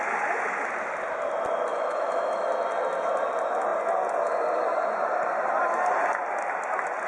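Baseball stadium crowd clapping and cheering: a dense, steady din of many voices and hands.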